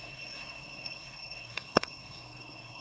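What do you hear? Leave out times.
Steady, high-pitched insect chorus droning throughout.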